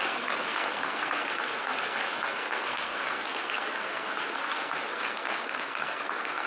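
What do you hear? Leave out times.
Large crowd applauding.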